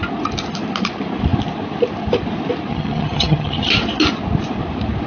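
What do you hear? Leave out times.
A person eating fish by hand: chewing and wet mouth clicks with small finger-on-food noises, over a steady low hum.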